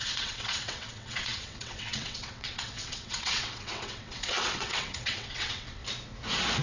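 Trading cards and their packaging being handled: a string of crisp crinkling rustles, loudest about four and a half seconds in and again near the end.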